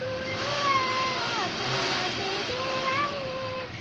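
A young girl singing, holding long notes that bend up and down in pitch.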